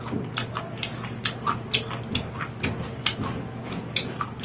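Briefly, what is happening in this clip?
Close-up chewing of a citrus slice, many wet clicks and crunches throughout.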